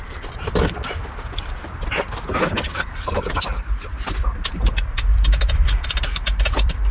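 Wet tearing and squelching as the guts of a large blue-eye trevalla are pulled out by hand, with a dense run of quick crackling clicks in the second half over a low rumble.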